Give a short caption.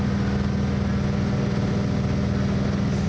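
An engine idling steadily, a constant low hum that holds one pitch throughout.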